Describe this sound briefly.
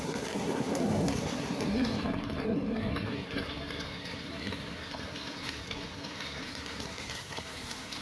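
Heavy rain pouring steadily.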